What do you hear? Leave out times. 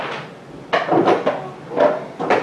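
A run of irregular knocks, bumps and rustles from a box and toys being handled and set down on a wooden floor.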